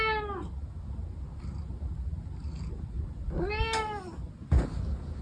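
A cat meowing twice, each call rising then falling in pitch: one at the start and another about four seconds in. A short thump follows soon after the second meow.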